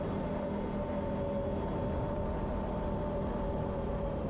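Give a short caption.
Can-Am Renegade 1000 ATV's V-twin engine running while riding.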